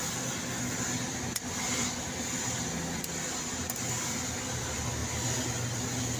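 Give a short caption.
Engine of a large vehicle running as it drives, heard from inside the cab over road noise: a low, steady drone whose pitch shifts and briefly falls away several times.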